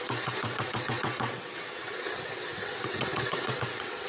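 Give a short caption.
Woodworking tool work.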